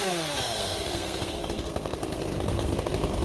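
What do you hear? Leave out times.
Stihl chainsaw idling and revving in bursts.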